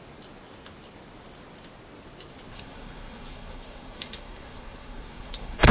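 Underwater shot of a wooden band-powered speargun (Matador Fuoco): a sudden loud crack near the end as the rubber bands release and drive the shaft, followed about half a second later by a second sharp knock. Before the shot, only faint scattered ticks over a low underwater hiss.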